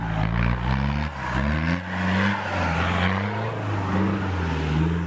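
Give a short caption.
Off-road competition vehicle's engine revving hard, its pitch rising and falling again and again as the tyres spin in deep mud and fling it out with a rushing hiss.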